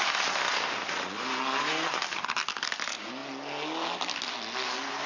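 Rally car's engine revving hard as it drives through a corner, its pitch rising in two sweeps as it accelerates through the gears, with a quick run of sharp crackles between the sweeps.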